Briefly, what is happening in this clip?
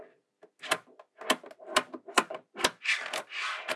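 Magnetic balls clicking sharply as they snap together, mixed with short rattling, scraping runs as strings of balls are rolled and pushed into place.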